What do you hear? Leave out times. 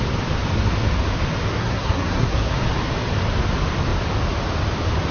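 Steady rushing of a waterfall, an even noise that does not let up, growing stronger as the falls are approached.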